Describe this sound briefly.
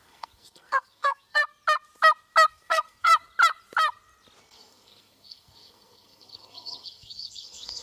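Turkey yelping.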